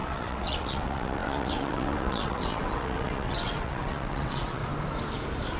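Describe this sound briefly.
City street ambience: a steady low rumble of traffic.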